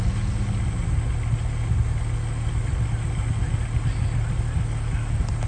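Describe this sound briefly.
Jeep engine running with a steady low rumble.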